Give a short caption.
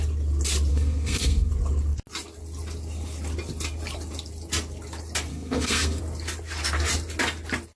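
Scattered light knocks and clicks at irregular times, over a low steady hum.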